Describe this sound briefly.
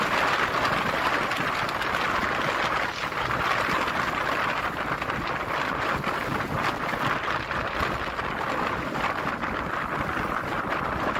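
Steady rush of wind over the microphone mixed with road and engine noise from a motorcycle ride on a concrete road.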